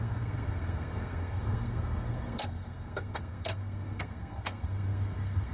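Six sharp metallic clicks over about two seconds, starting a little over halfway in, as a finger works the metal coin-return flap of a street pay phone. A steady low traffic rumble runs underneath.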